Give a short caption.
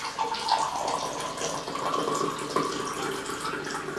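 Coffee being poured into a cup, the tone of the pour rising slightly as the cup fills.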